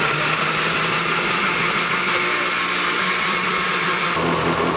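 Countertop blender running steadily at speed, its motor whirring as it chops fruit, broccoli and chicken in water; the motor note shifts a little about four seconds in.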